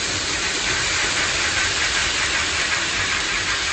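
Orient Express model train running past on elevated track: a steady hissing rattle of wheels on rails and motor whir.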